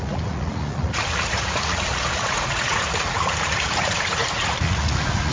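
A shallow stream running, a steady water noise that brightens suddenly about a second in, with a couple of sharp clicks near the end.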